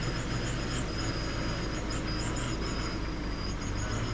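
Safari four-wheel-drive vehicle's engine running steadily. A high, repeated chirping goes on over it.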